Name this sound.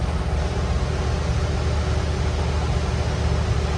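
machine hum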